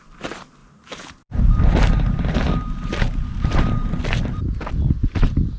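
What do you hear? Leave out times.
Footsteps of 3D-printed flexible TPU mesh slip-on shoes.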